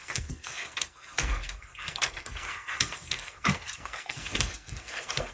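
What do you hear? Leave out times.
A boxer and a bully-breed dog play-fighting on a hardwood floor: irregular scuffling, with claws clicking and scraping on the boards and the odd sound from the dogs themselves.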